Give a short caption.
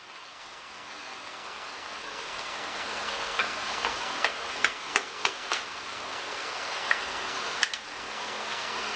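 Hammer tapping out the old oil pump from a 1969 VW Beetle's magnesium engine case.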